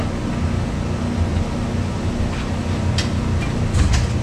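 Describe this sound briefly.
Metal clinks and knocks of hand tools working the rear shock spring adjusters on a Polaris HighLifter 850 ATV: scattered sharp clicks in bunches.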